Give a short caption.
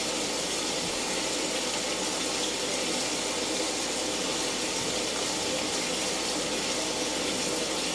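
Steady, even sound of falling rain, without a break.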